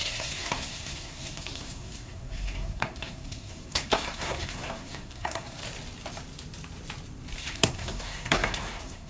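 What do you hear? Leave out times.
Hands crushing and crumbling blocks of pressed gym chalk coated in a dried purple chalk-paste crust. A dense, crisp crunching runs through it, broken by irregular sharp snaps as chunks break.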